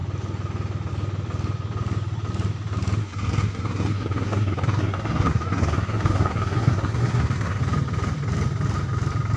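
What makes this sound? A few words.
engine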